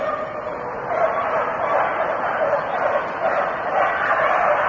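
A dog barking repeatedly, about two barks a second, over steady background noise.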